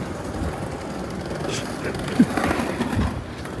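Street ambience with a single sharp clack of a skateboard hitting the pavement about two and a half seconds in, as a skater lands a drop over a tall rail into the street.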